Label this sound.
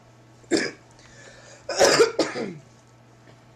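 cough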